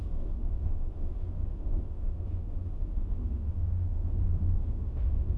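Steady low rumble of a passenger train, with a continuous noisy drone and no distinct events.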